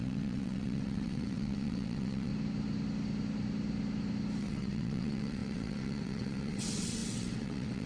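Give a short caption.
Steady engine idle heard from inside a car.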